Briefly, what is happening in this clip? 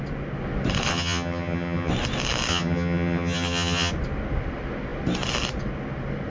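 Electric arc welding on a steel rake.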